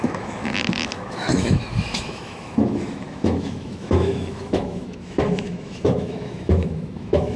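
Footsteps climbing outdoor aluminium diamond-plate stairs, about eight even steps at a steady walking pace, each a short dull thud on the metal treads, with clothing rustle in between.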